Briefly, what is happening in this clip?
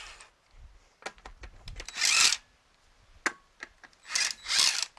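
Cordless impact wrench undoing car wheel bolts in about six short bursts, with small clicks between them.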